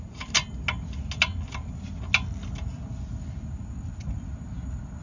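A wrench on the 16 mm caliper bracket bolts of a rear disc brake, giving about half a dozen sharp, irregular metallic clicks and taps over a steady low rumble.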